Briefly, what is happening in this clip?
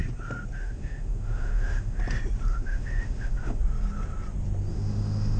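Pickup truck cabin noise while driving, a steady low road and engine rumble.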